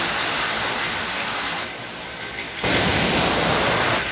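Giessbach Falls: a steady rush of falling water. It drops away abruptly about two seconds in, comes back a second later, and falls lower again near the end.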